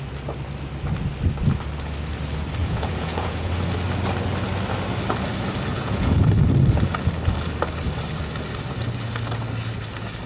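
Car travelling slowly: a low, steady engine hum under tyre and wind noise coming in through an open window, swelling briefly about five and a half seconds in.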